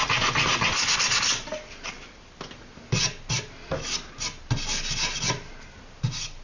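Hand sanding with 150-grit sandpaper on a block, in fast back-and-forth strokes, about six a second, to take a 5/16 in. dowel plug down flush with the board. The strokes stop about one and a half seconds in, and a few light knocks and taps of handling follow.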